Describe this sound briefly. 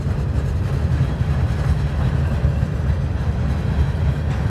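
Freight train passing at close range, its steel wheels rolling on the rails with a steady, heavy rumble.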